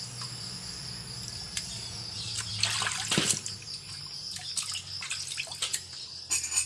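Water splashing and sloshing as kangkong (water spinach) is swished by hand in a stainless-steel basin of water. The splashing is loudest about three seconds in, with another splash near the end. Crickets trill steadily in the background.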